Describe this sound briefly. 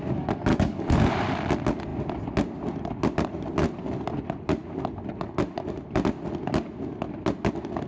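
Fireworks display.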